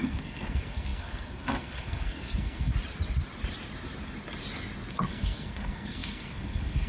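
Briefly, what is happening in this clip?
Water sprinkling from a plastic watering can's rose onto potted plants and soil, in several pours.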